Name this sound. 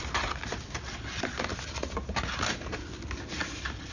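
tissue paper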